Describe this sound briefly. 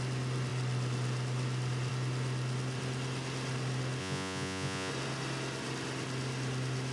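1999 Ford Ranger V6 engine held at a steady raised speed of about 2,500 rpm.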